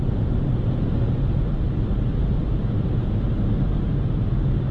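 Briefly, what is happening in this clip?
In-cabin sound of a Skoda Rapid's 1.2-litre naturally aspirated three-cylinder petrol engine running steadily at high revs, with road and wind noise, as the car holds close to its top speed of about 155–160 km/h.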